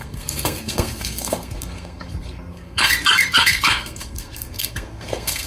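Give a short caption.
A small dog playing with plush squeaky toys.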